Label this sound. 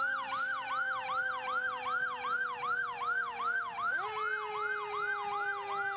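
siren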